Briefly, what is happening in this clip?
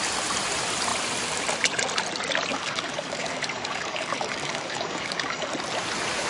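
Mountain stream water running over rocks.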